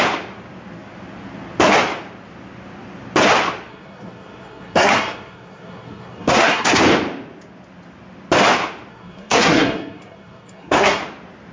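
Crusader Broadsword .308 semi-automatic rifle, an AR-10-type rifle with a Battle Comp muzzle device, firing about a dozen single shots at a steady pace of roughly one every second or so, with a couple of quicker pairs. Each shot is a sharp crack followed by ringing reverberation inside an indoor range.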